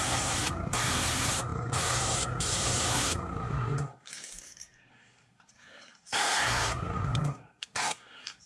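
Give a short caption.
Airbrush spraying paint onto a crankbait: a steady hiss of air with a low hum under it, in bursts. A short burst comes first.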